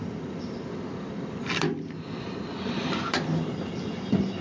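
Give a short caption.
Vehicle door lock mechanism clicking as the lock is worked.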